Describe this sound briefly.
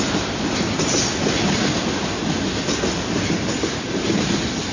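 Freight train of autorack cars rolling past at close range: a steady, unbroken rumble and rattle of steel wheels on rail.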